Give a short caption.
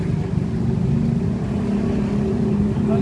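Auto rickshaw engine running.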